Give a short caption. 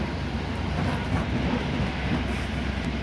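Steady low rumble of a commuter train coach rolling on the track, heard from inside the car, with a few faint clicks from the wheels.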